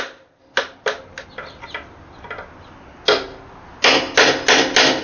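Hammer driving nails into the wooden boards of a box shelf. There are a few sharp strikes, then a run of lighter taps, one hard blow, and four hard blows in quick succession near the end.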